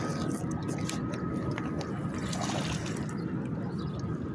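River water splashing and lapping against a wooden seawall as a hooked walleye thrashes at the surface while it is reeled in, with scattered small splashes over a steady low noise.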